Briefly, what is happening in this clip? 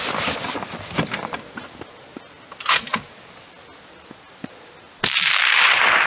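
Handling noise from gear being moved about: scattered clicks, knocks and rustling.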